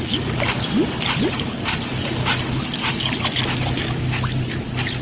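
A boat's electric trolling motor gives a steady low hum, with scattered light clicks and ticks over it.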